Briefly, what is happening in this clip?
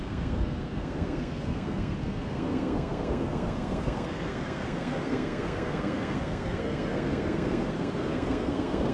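Ocean surf breaking and washing up a sandy beach, with wind buffeting the microphone.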